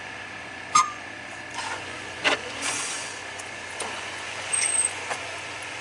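Steady background of a car's cabin on a city street, as picked up by a dashcam, with a faint constant whine, a few sharp clicks and knocks, the loudest about a second in, and a brief hiss around three seconds in.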